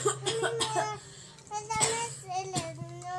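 A woman coughing, put-on coughs as the pretend-sick patient in a children's doctor game: one short burst right at the start and another about one and a half seconds in, with a small child's voice between them.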